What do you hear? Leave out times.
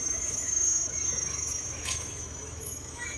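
Insects droning: a steady, high-pitched, unbroken buzz.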